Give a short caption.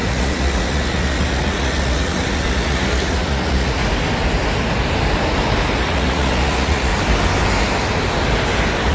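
Steady rushing rumble of outdoor noise, heaviest in the low end, without a break or change.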